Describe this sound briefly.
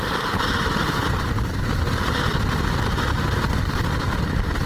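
Grady-White cabin boat running underway through choppy water: a steady engine drone mixed with wind and water rushing past the hull.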